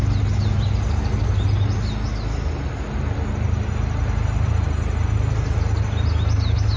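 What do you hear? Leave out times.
Outdoor ambience.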